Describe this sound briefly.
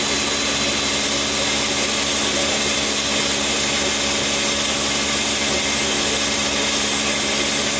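Countertop blender motor running steadily at high speed, blending soaked walnuts and hemp seeds with water into plant milk.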